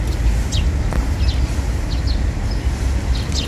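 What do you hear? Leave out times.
Outdoor ambience: a steady low rumble with scattered short, high chirps of small birds.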